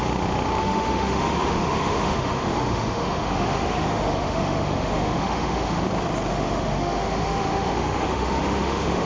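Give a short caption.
Go-kart engine heard from on board at racing speed, its pitch rising and falling over and over as the driver opens and lifts the throttle through the corners.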